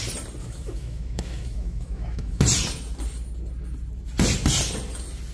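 Boxing-glove punches thudding into a hanging Ringside heavy bag: a hard hit at the start, a lighter one, a hard hit about two and a half seconds in and a quick pair of hits near four and a half seconds in, the hard ones each followed by a short hiss.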